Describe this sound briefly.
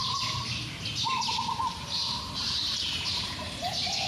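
A chorus of forest birds calling: short repeated trilled phrases, downward-sliding notes and many high chirps overlapping.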